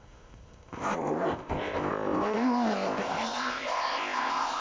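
The fastening along a rolled rooftop awning's cover being pulled open by hand: a long rasping buzz that starts about a second in and wavers up and down in pitch with the pull.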